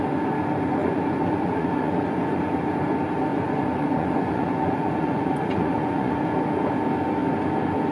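Colchester Triumph 2000 lathe taking a cut along a long metal shaft with an insert tool, a steady ringing with several held tones over the running machine. It is chatter: the shaft vibrating under the cut, a finish the machinist calls just horrible.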